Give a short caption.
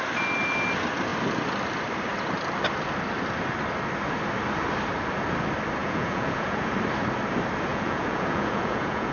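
Steady road and wind noise of a car driving slowly, with a distant outdoor warning siren heard faintly.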